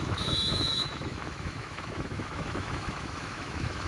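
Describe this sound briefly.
Road noise from a vehicle travelling along a road: a steady engine and tyre rumble with a couple of louder swells.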